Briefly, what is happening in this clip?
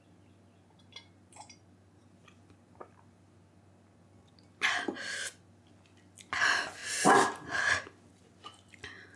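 A person sipping and swallowing quietly.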